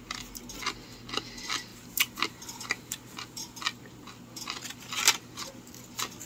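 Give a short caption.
A man chewing a mouthful of tortilla chips: faint, irregular crunches and crackles.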